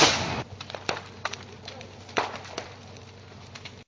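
A short loud rush of noise, then a few scattered sharp knocks or cracks over the next few seconds. The sound cuts out briefly about four seconds in and gives way to a steady hiss.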